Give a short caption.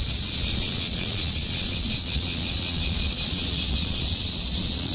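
Cicadas calling steadily from the trees: a dense, shrill, continuous buzz with a fluttering pulse in it, from large brown cicadas and robust cicadas (aburazemi and minminzemi).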